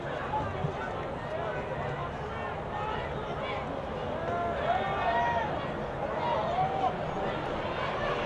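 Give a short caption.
Football game crowd noise.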